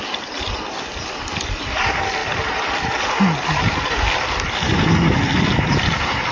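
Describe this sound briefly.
Riding noise from a mountain bike rolling along a paved road: wind buffeting the camera microphone in gusty rumbles, over a steady hiss of tyres, with a few sharp clicks and rattles from the bike.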